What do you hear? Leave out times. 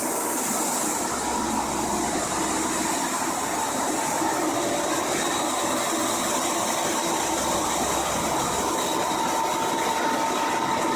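84-inch Blanchard rotary surface grinder with a 75 hp spindle running and grinding metal: a steady machine hum with a few held tones under a loud hiss of grinding and coolant spray.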